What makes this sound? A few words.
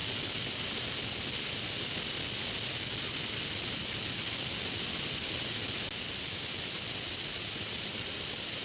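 wind noise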